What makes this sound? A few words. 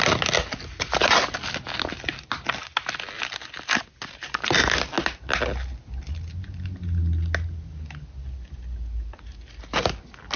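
plastic packaging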